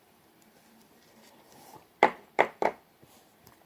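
A trading card being slid into a clear plastic card holder: a soft rustle of card and plastic, then three sharp plastic clicks in quick succession as the holder is handled and closed.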